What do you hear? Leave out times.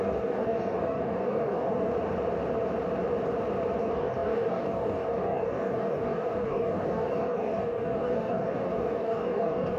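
Airliner cabin noise: the steady drone of the jet engines and rushing air heard from inside the cabin, with a constant hum, unchanging throughout.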